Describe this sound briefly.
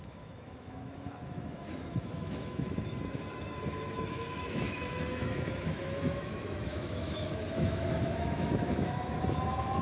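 Electric multiple unit of Warsaw's SKM pulling away past the platform.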